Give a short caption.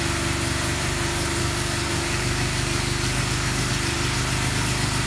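Small-engine pressure washer running steadily, with the hiss of its water spray.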